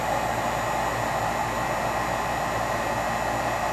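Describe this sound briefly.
Wagner heat gun blowing steadily, warming gummed-up old oil in a sewing machine's mechanism.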